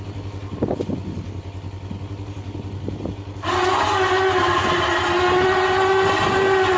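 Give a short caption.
Bravex 12V 3500 lb electric winch whining steadily as it pulls a Polaris RZR up a ramp onto a truck rack, the pitch wavering a little with the load, with a few knocks along the way.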